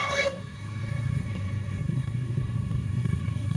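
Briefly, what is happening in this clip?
Vehicle engine running steadily while riding along a dirt road.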